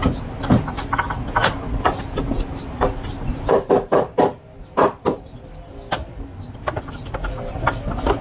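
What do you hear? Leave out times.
Sharp knocks on a heavy wooden beam as it is worked into place on top of its posts.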